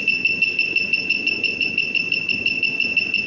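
A high-pitched tone pulsing rapidly and evenly, about six or seven short pulses a second, steady in pitch.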